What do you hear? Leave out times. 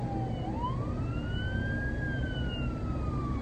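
Police siren on a slow wail.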